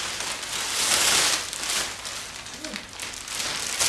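Rustling and crinkling of a shopping bag and plastic packaging being handled. The sound comes and goes in several swells.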